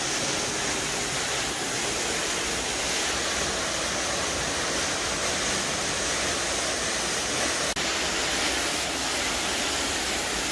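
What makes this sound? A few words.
waterfall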